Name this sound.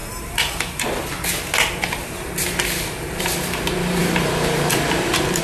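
screwdriver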